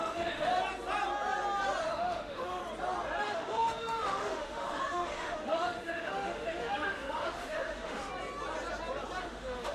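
Many overlapping voices talking and calling out at once, a steady babble of spectators around a cage fight, with no single voice standing out.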